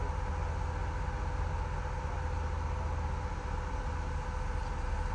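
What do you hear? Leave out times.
Emergency vehicles idling: a steady low engine rumble.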